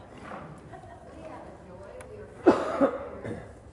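A congregation member speaking faintly, off-microphone, then about three seconds in two short, loud coughs close to the microphone.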